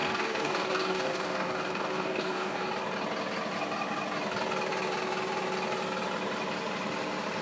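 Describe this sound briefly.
Lorry's diesel engine idling steadily.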